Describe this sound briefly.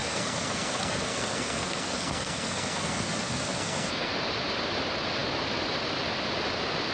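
Rain falling, with small drop ticks.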